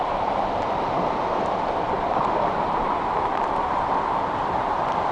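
Waterfall pouring into a rock pool: a steady rush of falling water at an even level.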